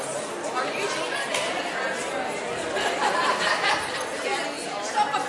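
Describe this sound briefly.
Many people talking at once in a large room: a steady hubbub of overlapping conversation, with no single voice standing out.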